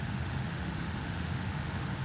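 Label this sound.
jet engine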